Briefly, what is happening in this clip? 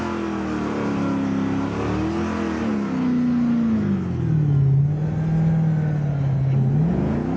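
Corvette Z06's V8 idling steadily.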